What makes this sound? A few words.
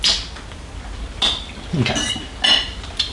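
cutlery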